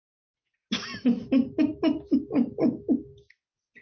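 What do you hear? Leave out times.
A woman laughing: a quick run of about nine 'ha' pulses.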